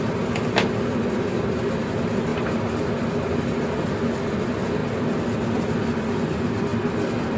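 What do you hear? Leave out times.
Steady machine hum from a fan or similar appliance running in the workshop.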